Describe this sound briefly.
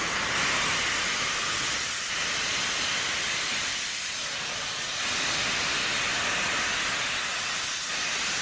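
Steam locomotive letting off steam: a loud, steady hiss that dips briefly a few times.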